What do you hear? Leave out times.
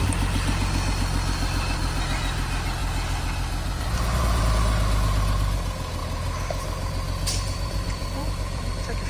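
Diesel engine of a large 4x4 expedition truck heard from inside the cab, running steadily.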